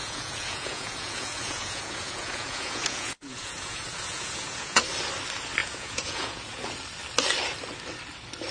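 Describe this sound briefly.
Prawns and green vegetable stems sizzling as they are stir-fried in a wok, with frequent sharp clacks and scrapes as the food is tossed and stirred.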